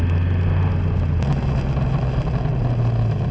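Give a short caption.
Vehicle engine running inside the cab while driving, its note shifting up and down.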